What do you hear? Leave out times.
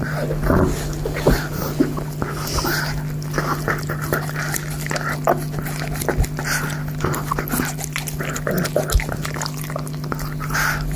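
Chihuahua licking and mouthing close by, irregular wet smacking clicks, over a steady low hum.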